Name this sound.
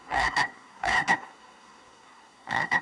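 toad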